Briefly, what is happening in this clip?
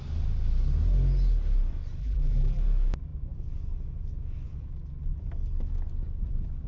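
Honda Civic EP3's engine running, heard from inside the cabin.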